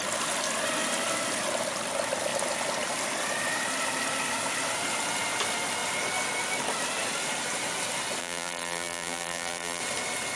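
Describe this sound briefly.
Small electric motor, a 7.2-volt cordless-drill motor driving a model paddlewheel towboat, running with a steady whine that drifts a little in pitch, over the wash of the stern wheel churning water.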